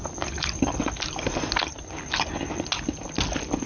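Close-up eating sounds of a person eating rice and eggplant curry by hand: chewing with irregular sharp clicks.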